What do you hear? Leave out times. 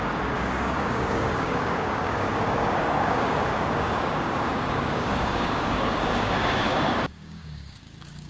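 Road and traffic noise heard from inside a moving car's cabin.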